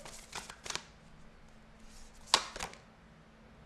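Tarot cards shuffled by hand, a quick run of card flicks in the first second, then a single sharp click a little past halfway.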